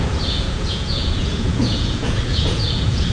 Berlin Bürknerstr., backyard window - crow vs. drillhammer
got curious about an unusual sound of a dun crow, it was seemingly trying to imitate or answer to a drill hammer in the neighbourhood. fail in the end...
(Sony PCM D50, Primo EM172)